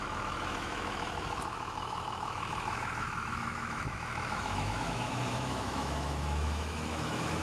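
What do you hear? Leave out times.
A 2000 Thomas FS65 school bus's 5.9 Cummins diesel engine idling.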